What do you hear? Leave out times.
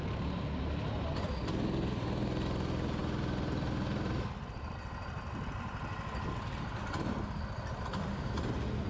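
Go-kart engine running under a dense rushing noise.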